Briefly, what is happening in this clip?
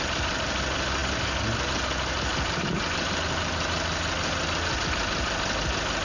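Four-cylinder petrol engine idling roughly on three cylinders, one cylinder dead. The idle stays the same while a coil is pulled, which marks that cylinder as the dead one. A few sharp clicks from pliers on the coil packs.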